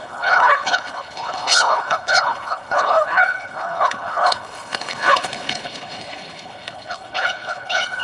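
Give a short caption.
Many Canada geese honking continuously, overlapping calls from several birds at once, as the flock contests nesting territory.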